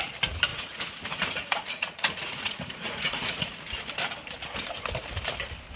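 Steel plate armor and weapons clanking as armored fighters grapple and strike, a steady run of sharp knocks and clanks.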